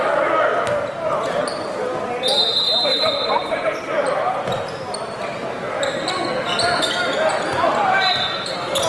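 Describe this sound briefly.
Echoing gym hubbub of many voices: players and spectators talking in a large hall, with a basketball bouncing on the hardwood floor.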